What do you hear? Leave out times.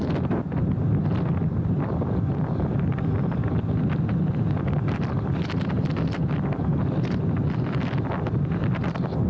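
Wind buffeting the microphone of a camera on a moving e-bike.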